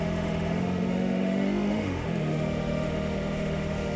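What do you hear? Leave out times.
Yamaha 450 dirt bike's single-cylinder four-stroke engine running while being ridden.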